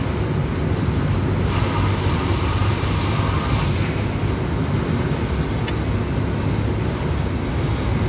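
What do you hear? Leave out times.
Steady road and engine noise inside a moving car's cabin, with a few short swells of higher hiss.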